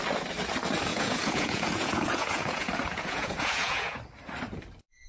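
A hard plastic sled scraping over asphalt as a dog pushes it along: a steady rough scrape that fades out about four seconds in.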